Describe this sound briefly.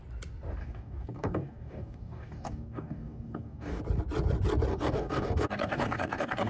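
Knife blade scraping down a wooden stick held upright on a table, shaving off fine wood scrapings for a tinder bundle. A few scattered knocks come first.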